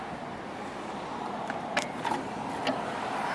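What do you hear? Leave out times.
19 HP Kawasaki engine of a walk-behind zero-turn lawn mower running steadily, with a few sharp clicks over it.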